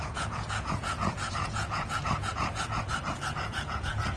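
Pug panting in quick, steady breaths, about four a second.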